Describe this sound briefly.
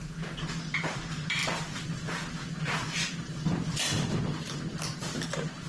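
A metal spoon clinking and scraping against a metal pot at irregular intervals as soup is eaten from it, over a steady low hum.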